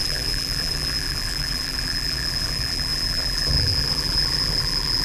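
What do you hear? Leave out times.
1988 Vulcan 2814 CNC milling machine powered up, a steady hum with a constant high-pitched whine.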